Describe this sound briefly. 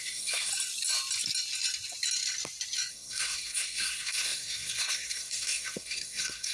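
Horse-drawn hay rake dragging its tines through dry cut hay: a dense crackling rustle with scattered sharp clicks, growing fainter as the rake moves away.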